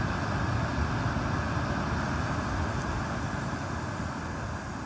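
River water rushing over a rocky cascade: a steady rush of white water, growing a little quieter near the end.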